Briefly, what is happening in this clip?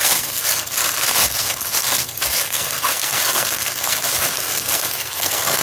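A thin black plastic mailing bag crinkling and rustling as it is cut and torn open by hand.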